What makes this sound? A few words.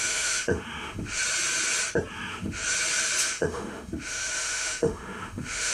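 balloon inflation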